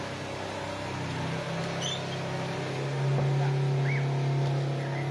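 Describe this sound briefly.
Cordless drill running in bursts as it drills and drives screws into plywood.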